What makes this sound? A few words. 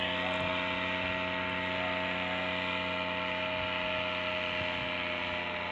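paramotor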